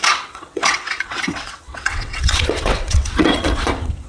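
A manual gearbox being tugged off the back of a VW 1.9 TDI engine: a run of sharp metal clicks and clunks as the bellhousing works free. A low rumble joins from about two seconds in.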